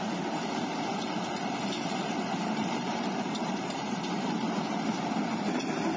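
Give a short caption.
Combine harvester cutting ripe rice.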